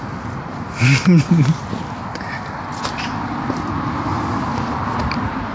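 A brief vocal sound from a person about half a second in, then steady outdoor background noise.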